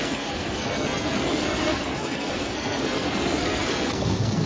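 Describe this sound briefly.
Flash floodwater rushing in a torrent down a street, a loud steady rush of water.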